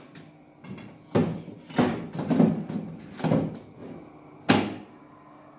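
Wall-hung kitchen cabinet knocking and scraping against the wall as it is lifted and hooked onto its wall-mounted hanging rail: several bumps, with the sharpest and loudest knock about four and a half seconds in.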